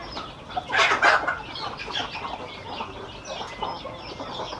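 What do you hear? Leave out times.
Chickens clucking in the background as a string of short, scattered calls.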